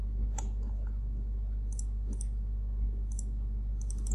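Scattered clicks of a computer mouse and keyboard as a value is entered in a dialog box, with a quick run of clicks near the end, over a steady low hum.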